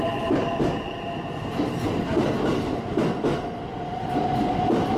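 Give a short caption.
JR West stainless commuter electric train running past close by: wheel-on-rail rumble and clatter.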